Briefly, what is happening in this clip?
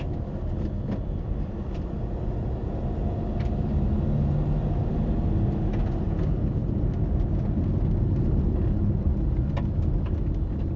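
Inside a car's cabin as it drives slowly along a gravel track: a steady low rumble of engine and tyres on gravel, with occasional short clicks from stones.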